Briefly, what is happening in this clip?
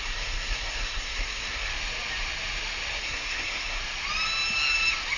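Steady rush and splash of water from waterslide run-outs and splash pools.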